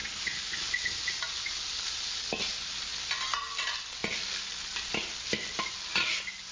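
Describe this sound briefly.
Rice and egg frying in a wok with a little oil over turned-up heat, sizzling steadily, while two metal spatulas scrape and clack against the wok at an irregular pace as the rice is tossed and broken up.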